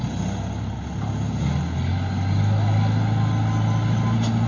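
Mobile crane's diesel engine running under load while lifting an overturned truck. It builds to a louder, steady drone about one and a half to two and a half seconds in and holds there.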